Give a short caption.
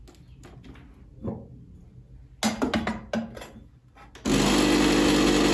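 A few clicks and knocks as a cup is set in place.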